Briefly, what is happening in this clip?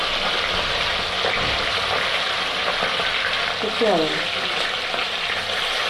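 Rohu fish steaks sizzling steadily as they shallow-fry in hot oil in an iron kadai.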